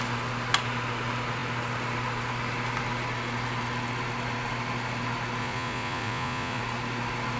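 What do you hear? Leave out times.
A steady motor hum with a hiss, like a kitchen fan, runs throughout.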